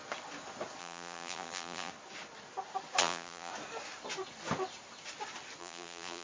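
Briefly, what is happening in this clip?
Chickens clucking faintly, against scattered sharp clicks and rustling from a banana leaf being wilted over a crackling wood fire.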